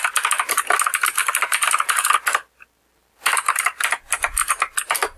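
Typing on a computer keyboard in two quick runs of keystrokes with a short pause between them: an email address and then a password being entered at a login prompt.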